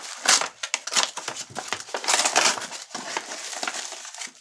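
Brown kraft paper mailer crinkling and rustling as it is opened by hand, a rapid, irregular run of crackles with the loudest bursts about half a second in and around two and a half seconds. Near the end, bubble wrap crinkles as the wrapped item is pulled out.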